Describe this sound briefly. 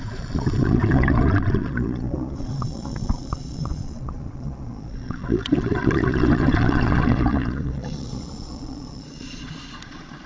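Underwater sound of scuba breathing through a regulator.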